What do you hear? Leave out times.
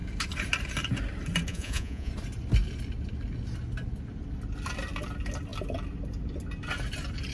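Insulated metal water bottle being handled and drunk from.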